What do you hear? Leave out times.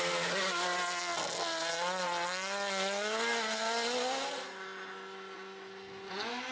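Race car engine revving hard through a cone slalom, its pitch climbing and dropping again and again as the car accelerates and lifts between chicanes.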